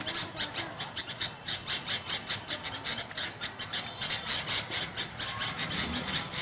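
A rapid, steady train of high rasping chirps, about six a second: an outdoor animal calling.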